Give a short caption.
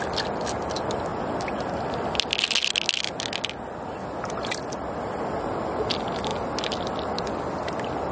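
Steady rush of flowing river water.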